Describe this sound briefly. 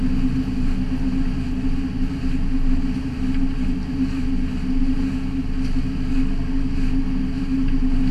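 Fishing boat's engine running steadily under way at speed, a constant low drone.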